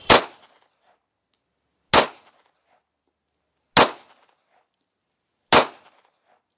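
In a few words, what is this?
pistol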